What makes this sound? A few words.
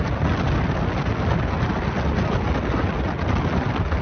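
wind noise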